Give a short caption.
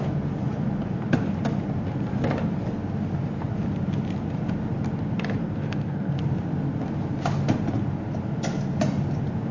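Scattered clicks and light knocks of an electric rice cooker's power cord and plug being handled and plugged in.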